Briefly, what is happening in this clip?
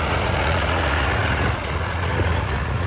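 Diesel engine of a backhoe loader running steadily at work.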